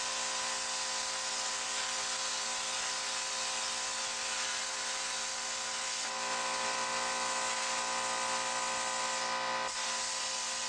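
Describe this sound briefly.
CNC plasma cutter torch cutting steel plate: the plasma arc gives a steady, loud hiss.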